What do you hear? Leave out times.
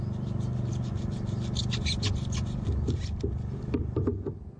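Handling noises from a fiber cable coil and a roll of tape in a plastic kayak: scattered clicks, knocks and scrapes.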